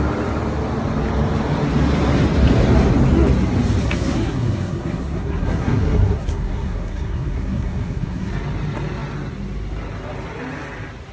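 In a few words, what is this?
traffic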